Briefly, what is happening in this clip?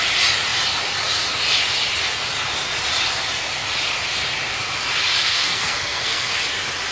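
Steam locomotive hauling a train past.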